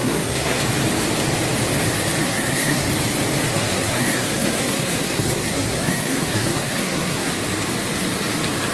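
Märklin H0 model trains running on the layout's track, a steady rolling noise of wheels on rails that holds without breaks.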